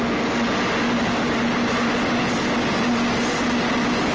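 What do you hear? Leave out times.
BNSF intermodal freight train's cars rolling past close by: a loud, steady rumble of steel wheels on rail with a steady droning tone underneath.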